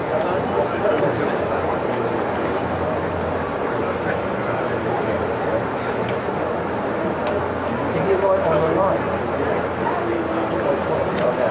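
Large aircraft flying past, a steady drone with no rise or fall.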